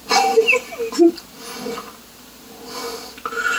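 Beer poured from an aluminium can into a glass: a few faint glugs in about the first second, then near silence.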